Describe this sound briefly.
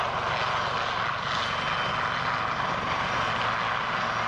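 Westland Lynx twin-engine military helicopter flying low, its main rotor and turbines running steadily.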